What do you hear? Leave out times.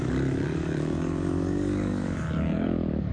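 Dirt bike engine revving up and falling back again and again as it is ridden around a motocross track, heard up close from a camera mounted on the bike.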